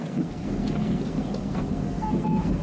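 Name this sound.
water lapping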